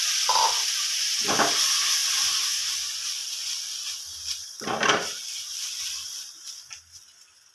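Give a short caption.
Squid frying in margarine in a hot wok: a steady sizzle that starts as the raw squid goes into the hot fat and slowly fades. Short knocks and rustles come several times as the wok is tossed over the flame.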